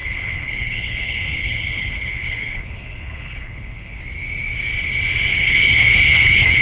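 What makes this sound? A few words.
insects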